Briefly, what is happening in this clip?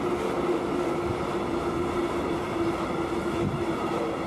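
A freight train's covered hopper wagons rolling past at speed: steady wheel-on-rail noise with a sustained whine that drifts slightly lower in pitch, and a few clicks of wheels over rail joints.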